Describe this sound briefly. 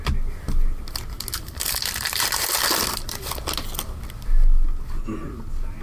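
A foil trading-card pack being torn open and crinkled by hand.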